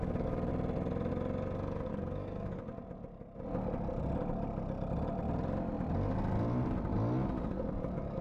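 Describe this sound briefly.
Scooter engine running loud and steady.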